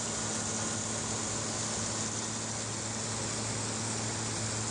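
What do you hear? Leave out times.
Claas Mercator 60 combine harvester working through standing wheat: its diesel engine and threshing machinery make a loud, steady drone with a low hum.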